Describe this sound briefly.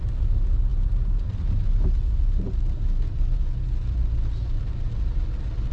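Steady low rumble of a car's engine and road noise, heard from inside the cabin in slow traffic.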